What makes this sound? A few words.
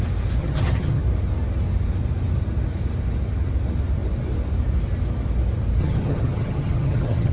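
train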